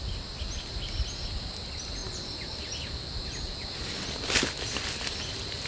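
Insects buzzing in one steady high-pitched drone, with a sharp rustle of leaves and twigs as a branch is handled about four seconds in.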